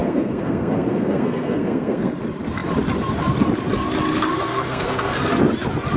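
Venom King of Shaves electric brushless RC catamaran running over choppy water, a noisy rush of spray and hull on the chop, with a thin motor whine showing through about halfway. Wind buffets the microphone.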